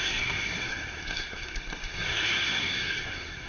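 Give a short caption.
Dirt bike engine running while riding.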